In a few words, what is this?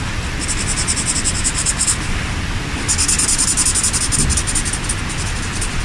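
marker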